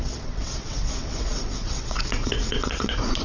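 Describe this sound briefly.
ASMR mouth sounds.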